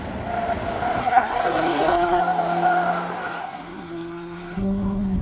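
Suzuki Liana's four-cylinder petrol engine running hard on the wet test track, with tyres squealing through a corner. About five seconds in, the engine note turns louder and fuller, heard from inside the cabin, and its pitch rises as it revs up.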